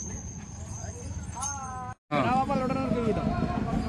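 Men's voices calling out over outdoor street noise, with a thin high steady tone in the first half. The sound cuts out completely for an instant about two seconds in, and the calls that follow are louder.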